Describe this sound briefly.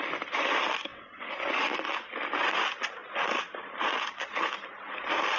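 Close crunching of ice being chewed, an ice bar coated in matcha tea powder.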